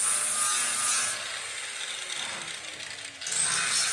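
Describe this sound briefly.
Angle grinder with a flap disc grinding rust off the edges of steel angle iron down to bright metal for welding: a steady high whine over the scrape of the disc.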